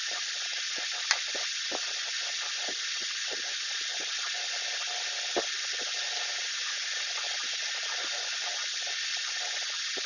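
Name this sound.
cutlery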